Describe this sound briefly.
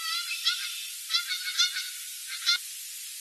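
Canada geese honking.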